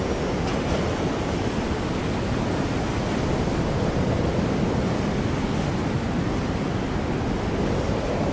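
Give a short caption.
Stormy ocean with heavy, large waves surging and breaking under high wind, making a steady, dense wash of noise that swells and eases only slowly.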